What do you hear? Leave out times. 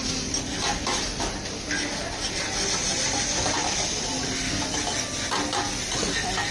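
Metal spatulas scraping and clinking on a stainless flat-top griddle as food fries and sizzles, with sharp metal clinks in pairs now and then.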